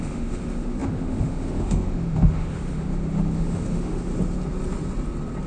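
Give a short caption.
Automatic car wash working over a car, heard muffled from inside the cabin.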